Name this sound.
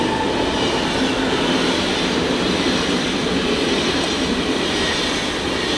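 train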